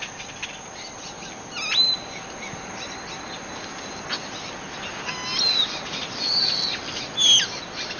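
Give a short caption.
Wild birds singing and calling.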